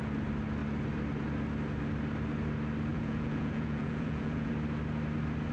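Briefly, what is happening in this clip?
Car driving on a highway, heard from inside the cabin: a steady, unchanging drone of engine and tyre noise with a low hum.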